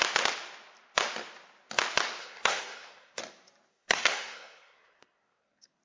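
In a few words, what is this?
firework cake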